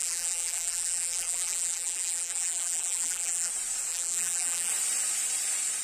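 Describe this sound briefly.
Chopped vegetable cubes sizzling loudly in hot oil in a kadai, the hiss starting suddenly as they hit the pan.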